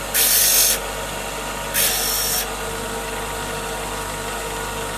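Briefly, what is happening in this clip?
Bench grinder running with a steady hum while a small piece of mother of pearl is pressed against the wheel in short strokes, each giving a brief harsh grinding hiss.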